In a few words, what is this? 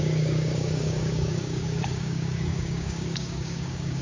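vehicle engine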